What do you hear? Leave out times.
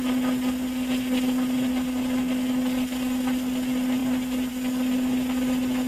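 A steady low hum at one pitch, with a fainter tone an octave above it.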